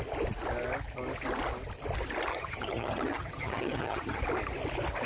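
Low wind rumble on the microphone with faint, indistinct voices talking at the bank, and a few scattered knocks.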